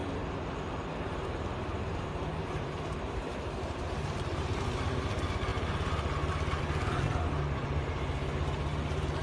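Road traffic at a street: vehicle engines running with a steady low hum under road noise, growing louder about three and a half seconds in as traffic passes.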